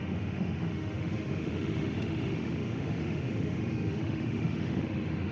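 Case 8800 sugarcane harvester running steadily, a loud, even machine noise heard from inside its cab during cane harvesting.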